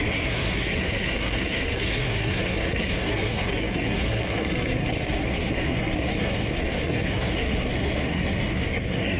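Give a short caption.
Go-kart engine running hard at racing speed, heard from on board the kart with wind rushing over the microphone.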